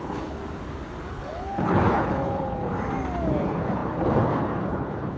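Fountain water jets rush up in two loud bursts, about two seconds in and again a little past four seconds, over a steady background wash. A drawn-out tone slides slowly down in pitch during the first burst.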